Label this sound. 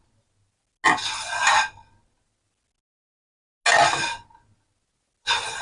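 hand scraping pan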